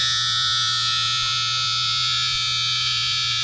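Electric hair clipper buzzing steadily as it cuts hair, with a high whine over a low hum; the buzz sets in suddenly about a third of half a second in.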